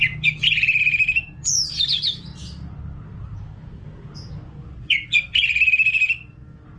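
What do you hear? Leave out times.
Orange-headed thrush (anis merah, Geokichla citrina) singing.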